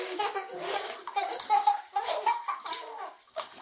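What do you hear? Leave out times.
A baby and a young child laughing together in bursts of belly laughs and giggles.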